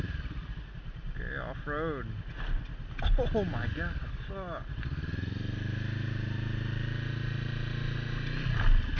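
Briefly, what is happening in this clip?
Honda CB500F's parallel-twin engine revving and pulling through the gears as the motorcycle accelerates.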